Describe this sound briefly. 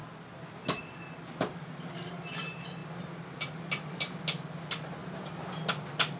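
Hand hammer striking steel tong parts on a steel anvil block.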